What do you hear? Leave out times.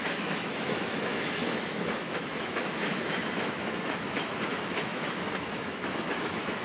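A long freight train rolling by with steady wheel-on-rail clatter and a faint, thin wheel squeal on the curving track.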